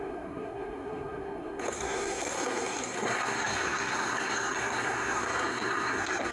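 Victor No. 2 sound box with a custom diaphragm set down on a spinning 78 rpm record on a Victrola VV-90, about one and a half seconds in, then steady surface hiss with scattered clicks from the lead-in groove.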